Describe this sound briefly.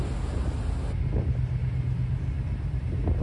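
Fast-craft ferry under way, recorded on deck: a loud, steady low engine drone with the rush of wind and churned wake water.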